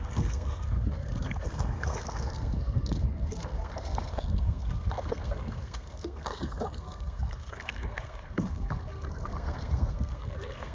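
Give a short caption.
Kayak paddle strokes: water splashing and dripping irregularly over a steady low rumble.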